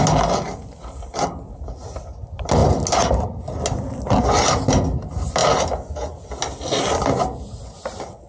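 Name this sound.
goat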